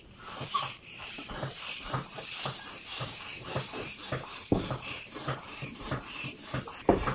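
Handheld balloon pump being worked in repeated strokes, each stroke pushing a hiss of air into a small latex balloon. There are a couple of sharper clicks, one past the middle and one near the end.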